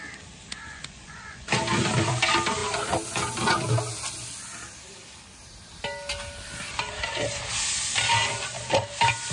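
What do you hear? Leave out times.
A long flat metal spatula scraping and knocking against a large aluminium deg (cooking pot) as chicken pieces are stirred in hot oil. The strokes have a metallic ring, over a steady sizzle, in two spells.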